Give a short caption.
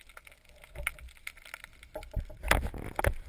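Underwater noise picked up through a speargun-mounted GoPro's waterproof housing while a speared sea bream is handled on the shaft.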